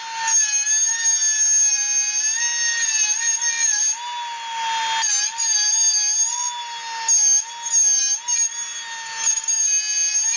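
DeWalt compact router running at a steady high-pitched whine that wavers slightly and dips now and then as it cuts a circular groove in a maple panel on a trammel.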